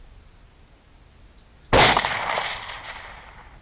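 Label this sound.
rifle shot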